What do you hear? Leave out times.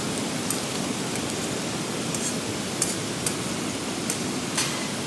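Thin potato slices frying in olive oil on a stainless teppanyaki griddle held at 180 °C: a steady sizzle with scattered small crackles.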